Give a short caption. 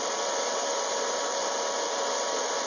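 DC TIG welding arc from a Jasic TIG 200P AC/DC inverter at 72 amps on 1.5 mm stainless steel sheet: a steady hiss with a faint, even hum.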